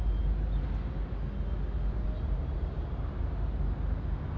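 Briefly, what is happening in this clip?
Steady low engine rumble with a hum, mixed with traffic noise.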